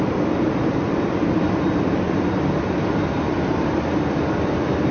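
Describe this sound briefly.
Steady loud din of a ship's running engine-room machinery, the diesel engines, propeller shaft and sea water pumps together, with a constant low hum through it.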